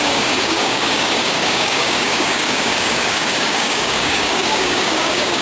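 Bakthang Falls, a waterfall cascading in several strands down a rocky, mossy cliff face, giving a steady, even rush of falling and splashing water.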